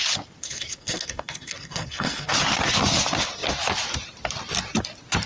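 Paper rustling and crinkling as a page of a drawing-paper picture book is turned, with a few small clicks and taps near the end.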